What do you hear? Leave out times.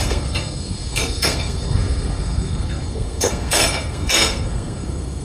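Kitchen clatter of dishes and utensils: a handful of short knocks and clinks.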